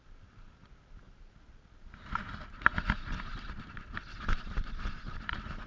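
Muffled rustling and knocking of a jacket sleeve rubbing and bumping against a GoPro in its waterproof housing as the angler moves his arms to work a spinning rod and reel. It starts a little over one and a half seconds in: a dense run of scuffs and clicks with two sharper knocks.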